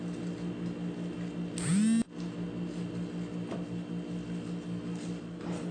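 Steady electrical hum with an even, fast pulsing. About one and a half seconds in, a short rising whine cuts off abruptly.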